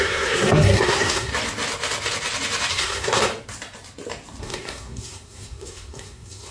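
Tap water running into a sink for about four seconds, then stopping, with a dull knock about half a second in.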